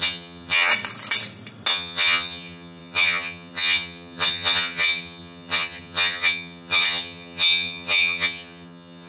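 A metal spoon clinking and scraping against a plate, sweeping chopped carrots and beans into a pan of water: sharp clinks about twice a second, stopping about eight and a half seconds in.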